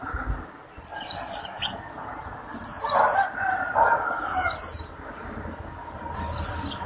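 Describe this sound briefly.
White-eyes (chim khuyên) singing from their cages.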